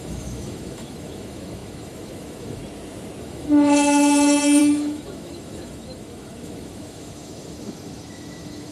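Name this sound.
train horn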